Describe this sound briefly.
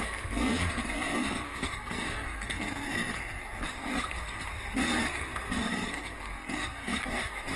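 Enduro dirt bike engine revving up and down as it is ridden over rough, muddy forest ground, heard from a helmet-mounted camera. A few sharp knocks and some clatter come from the bike hitting roots and ruts.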